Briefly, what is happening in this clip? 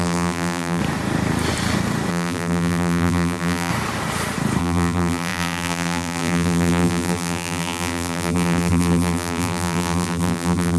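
Domestic cat purring quietly and steadily, a low rhythmic purr, while it is being petted.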